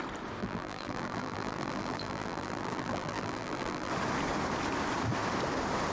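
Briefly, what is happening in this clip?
Rushing whitewater rapids that grow steadily louder as the canoe runs into them.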